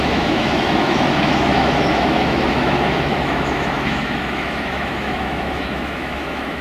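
Class 37 diesel locomotive approaching under power, its English Electric V12 engine running with a steady low drone. It is loudest about two seconds in and eases slightly after that.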